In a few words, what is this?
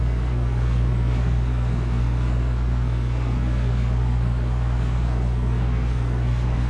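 hum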